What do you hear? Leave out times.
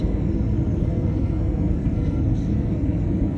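Airliner cabin noise on final approach for landing: a steady low rumble of engines and airflow that does not change.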